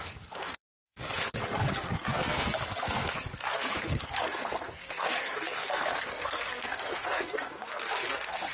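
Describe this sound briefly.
Wind gusting over a phone's microphone beside open water, with a rushing water noise.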